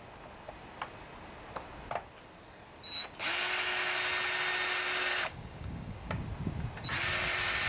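Power drill-driver with a Phillips bit backing out the screws of an engine cover. It runs in two spells of about two seconds each, about three and a half and seven seconds in, with a steady motor whine. A few light clicks of the tool on the screws come before the first spell.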